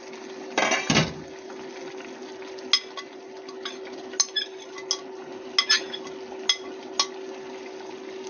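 Metal ladle scraping and tapping against a paper plate and the rim of an aluminium pot as boiled potato chunks are pushed into hot masala. There is a louder rushing burst about a second in, then a string of sharp taps. A steady hum from the induction cooktop runs underneath.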